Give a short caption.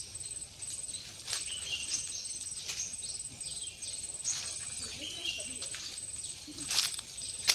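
Forest ambience.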